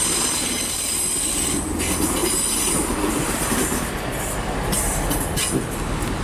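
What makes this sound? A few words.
train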